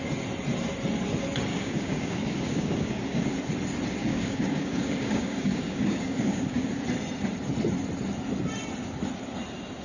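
Passenger coaches of the Howrah–SMVB express train rolling past with a steady rumble and the clickety-clack of wheels over the rail joints. The sound fades somewhat near the end.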